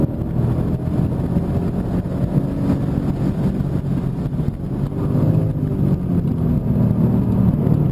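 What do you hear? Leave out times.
2015 Mustang GT's 5.0-litre V8 being driven hard on a track lap, heard from inside the cabin. Its note rises and falls over and over as the car accelerates and comes off the throttle.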